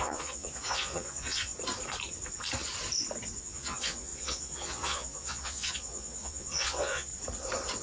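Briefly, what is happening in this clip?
Close-up eating sounds: wet chewing and smacking of mouthfuls of rice and curry, with fingers squelching as they mix rice on the plate, in many short clicks and smacks. A steady high-pitched whine runs under it throughout.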